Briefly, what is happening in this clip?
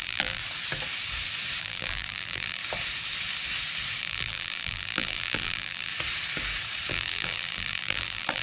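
Sliced sausage stir-frying in hot oil in a pan, a steady sizzle with irregular clicks and scrapes of the spatula against the pan.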